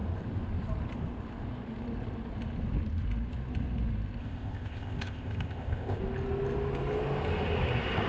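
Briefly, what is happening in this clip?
Wind rumbling on the microphone of a camera riding on a moving bicycle, with tyre and street noise underneath.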